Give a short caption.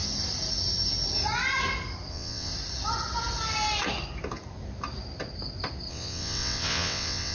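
Hot soldering iron held on a damp radiator seam: faint sizzling and bubbling as water trapped in the seam boils at the tip, with three light ticks spread through.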